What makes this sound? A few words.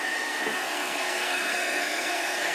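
hair dryer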